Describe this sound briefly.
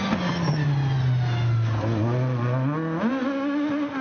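Peugeot hatchback rally car engine. Its note falls steadily as the car slows into a tight coned corner.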